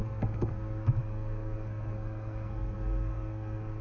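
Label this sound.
keyboard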